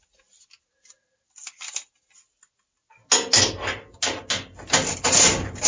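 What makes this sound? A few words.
hand tools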